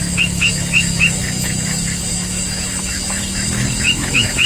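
An animal calling outdoors: runs of short, high, falling chirps, about four a second, in two bouts, over a steady low hum.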